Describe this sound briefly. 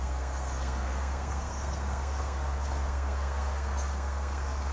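Outdoor ambience: a steady low rumble and hiss, with faint high bird chirps now and then.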